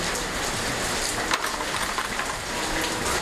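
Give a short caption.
Steady rain falling, an even hiss throughout, with scattered short clicks and crackles as plastic packaging on a bike frame is handled.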